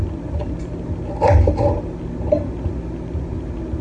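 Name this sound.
food prep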